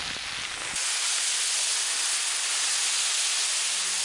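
Loud, steady hissing sizzle as Hakka niangjiu rice wine is ladled into a hot wok of chicken pieces browned in tea oil, setting in about a second in.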